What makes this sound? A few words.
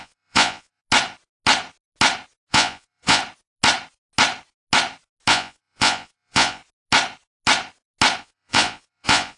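click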